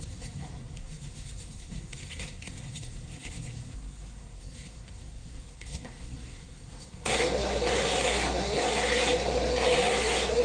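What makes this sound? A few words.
rotary tool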